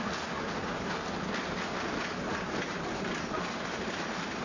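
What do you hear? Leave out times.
Tram running along the street, heard from inside the car: a steady rumble of wheels on rails with light clicks.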